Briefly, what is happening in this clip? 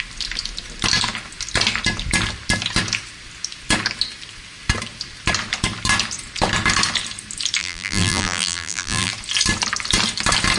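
Corn cobs roasting on a charcoal brazier: the hot coals and kernels crackle and click.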